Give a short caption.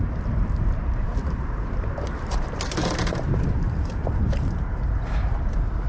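Wind buffeting the microphone in a steady low rumble.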